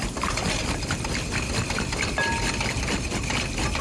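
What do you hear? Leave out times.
Wire whisk beating eggs and milk in a glass bowl: a fast, steady run of light clicks and swishes as the wires strike the glass.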